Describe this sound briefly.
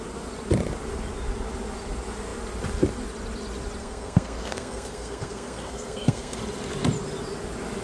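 Honeybees buzzing steadily around an opened hive, a continuous hum from the mass of the colony.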